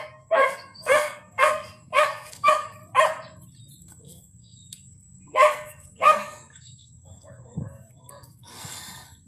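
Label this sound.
dog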